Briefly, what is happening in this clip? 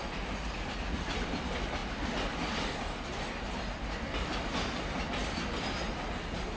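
Container freight train rolling past: a steady rumble of wagon wheels on the rails, with repeated clicks as the wheels cross the rail joints.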